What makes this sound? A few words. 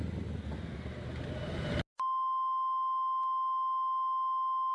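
motorcycle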